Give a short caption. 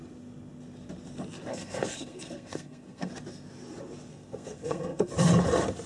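A paper instruction booklet and a cardboard kit box being handled, rubbing and scraping with scattered small knocks.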